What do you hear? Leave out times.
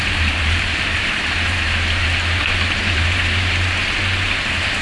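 Steady rain falling, an even hiss with a few sharp ticks of single drops.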